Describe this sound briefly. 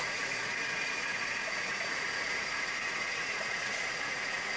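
Model railroad freight train rolling past: a steady mechanical running noise of wheels on track with an engine sound, easing slightly in level as the cars go by.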